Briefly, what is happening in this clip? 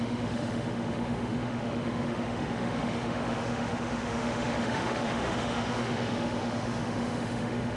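Steady engine drone with a constant low hum and no clear changes.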